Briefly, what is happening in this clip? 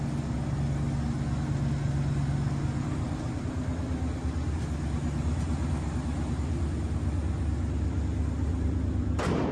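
1970 Dodge D-series pickup's 318 small-block V8 running steadily.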